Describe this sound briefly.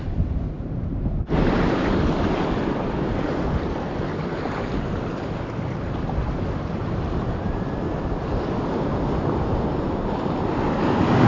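Ocean surf breaking and washing in, with wind buffeting the microphone.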